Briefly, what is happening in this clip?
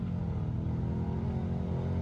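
ATV engine running under load as the quad climbs a rutted dirt hill, growing slowly louder as it approaches.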